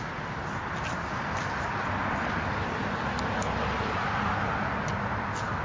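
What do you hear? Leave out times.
Steady road traffic from a busy street.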